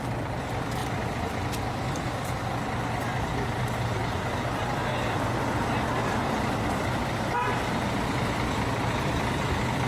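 Street traffic noise with a steady low engine hum from stopped buses, and a single short vehicle horn toot about seven and a half seconds in.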